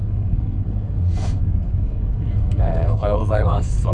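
Steady low rumble of a Honda N-VAN kei van on the move, its small three-cylinder engine and tyre noise heard from inside the cabin. A short hiss comes about one and a half seconds in.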